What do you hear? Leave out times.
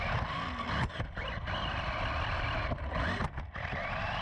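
Radio-controlled race car heard from a camera mounted on it: the motor and drivetrain whine rises in pitch again and again as it accelerates down the straights, over a steady rumble of the wheels and chassis on the track.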